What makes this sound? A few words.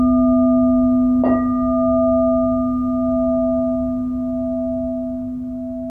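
singing bowl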